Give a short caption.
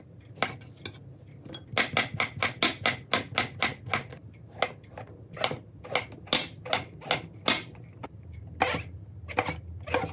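Kitchen knife slicing king oyster mushrooms thinly on a wooden cutting board.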